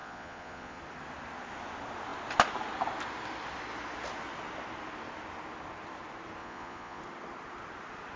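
Steady outdoor town background noise, a hum of distant traffic, with one sharp click about two and a half seconds in and two fainter knocks just after it.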